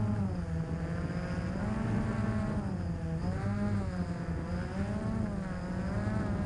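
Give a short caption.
Small quadcopter's electric motors and propellers whining steadily, heard from on board.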